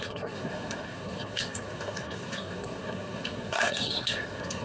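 A few light plastic clicks and handling knocks, with the two loudest near the end, as a 9-volt battery is worked into the Rode VideoMic's plastic battery compartment. A faint steady hum underneath.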